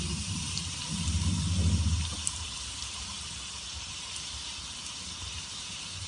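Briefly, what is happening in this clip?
Hot oil sizzling steadily in a pan as a tempering of chana dal, moong dal, cumin and mustard seeds fries until lightly browned.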